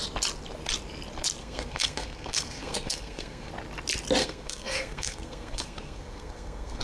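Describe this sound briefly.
Close-miked eating: a man chewing mouthfuls of spicy egg chow mein noodles, with many sharp clicks and smacks.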